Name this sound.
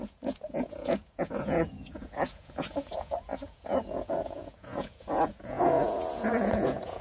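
puppy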